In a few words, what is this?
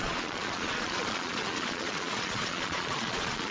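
stream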